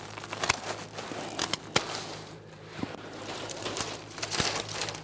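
Hand pruning shears snipping through dormant grapevine canes: a few sharp clicks, the loudest about two seconds in and again past four and a half seconds, with the rustle of branches being moved between cuts.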